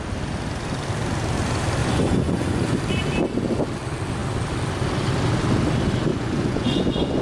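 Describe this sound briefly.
Dense city traffic heard on the move: a steady rumble of motorbike and car engines and road noise.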